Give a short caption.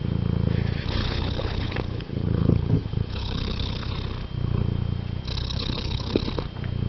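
Domestic cat purring continuously.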